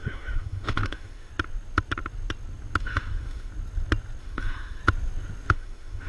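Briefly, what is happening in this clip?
Footsteps scuffing and crunching on a dry dirt trail as people walk slowly, with irregular sharp clicks and scrapes. Wind rumbles on the camera microphone throughout.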